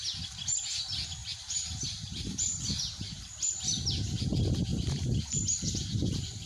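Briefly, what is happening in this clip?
Small birds chirping, many short repeated calls throughout. Now and then a low rumble comes and goes under them.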